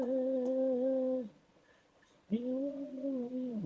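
Unaccompanied singing voice holding a long steady note that stops about one and a half seconds in. After a pause of about a second, a second held note begins and bends downward near the end as a lower note comes in.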